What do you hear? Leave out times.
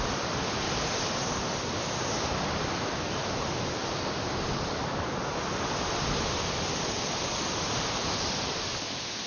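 Hurricane-force wind blowing hard as a dense, steady rushing noise, swelling now and then into hissing gusts.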